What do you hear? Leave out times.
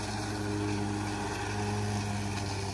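Zero-turn riding mower's engine running steadily while mowing a wet, leaf-covered lawn.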